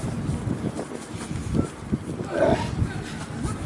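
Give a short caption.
Shouted calls and chatter from several men over a steady background noise.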